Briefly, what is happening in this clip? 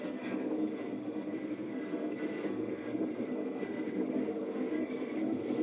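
DB Class 420 (ET420) electric multiple unit running, heard from the driver's cab: a steady hum of traction motors and gears over rolling wheel-on-rail noise.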